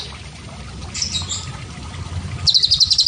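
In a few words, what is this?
bird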